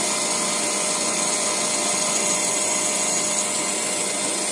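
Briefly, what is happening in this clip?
Boxford BUD lathe running steadily while a boring bar cuts out the bore of a brass tank blank, with several steady whine tones over the machining noise.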